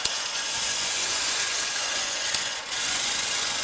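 Milling machine table being hand-cranked along its X axis, played back ten times fast: a steady, high rasping rush of handwheel, leadscrew and slide noise. It breaks off briefly just before three seconds in.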